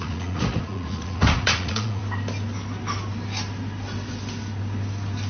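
A sharp knock about a second in, with a few lighter clicks around it, over a steady low hum.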